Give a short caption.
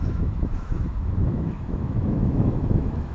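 Wind rumbling and buffeting on the microphone in an open boat.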